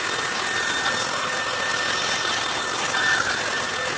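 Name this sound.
hair dryer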